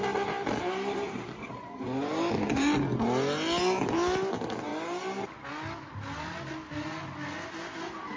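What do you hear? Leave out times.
Nissan 350Z's V6 engine revving hard in a drift, its pitch climbing and dropping over and over, with the rear tires squealing and skidding as they spin.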